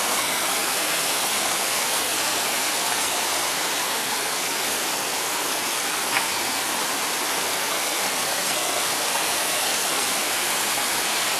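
Steady rush of a mountain creek pouring through a rocky cascade and waterfall, an even hiss of white water that keeps the same level throughout.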